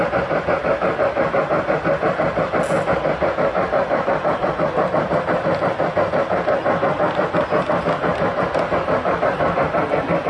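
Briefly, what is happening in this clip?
Gauge 1 model of a DB class 50.40 Franco-Crosti steam locomotive.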